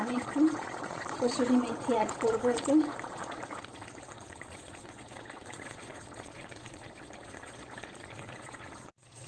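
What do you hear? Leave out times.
Chicken curry gravy simmering in a kadai, a soft, steady bubbling hiss.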